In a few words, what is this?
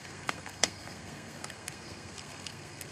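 animal call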